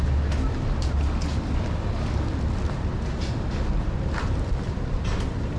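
Outdoor city street ambience: a steady low rumble with scattered short clicks and taps.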